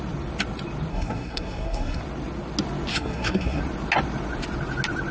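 Scattered, irregular light clicks and ticks of a screwdriver and small metal screws as a snare drum's strainer is unscrewed from the shell, with one sharper click a little past three and a half seconds in.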